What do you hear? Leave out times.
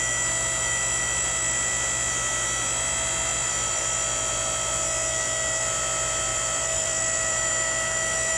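Hydraulic power unit of a tractor splitting stand running with a steady whine while its control valves are worked to separate the tractor at the bellhousing.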